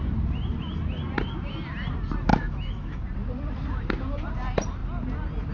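Tennis ball struck by racquets in a doubles rally: a serve just after the start, then four more sharp pops about a second apart, the one near the middle the loudest. A fast repeated high chirping runs in the background through the first half.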